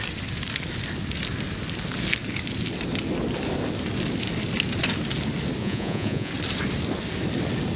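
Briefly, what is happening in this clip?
Wind buffeting the microphone of a camcorder carried on a moving bicycle: a steady low rumble, with a few faint clicks.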